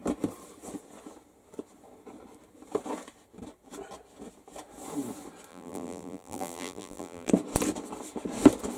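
Lid of a large cardboard plastic-model kit box being worked loose and pulled off: scraping and rubbing of cardboard with small knocks, getting busier and louder near the end.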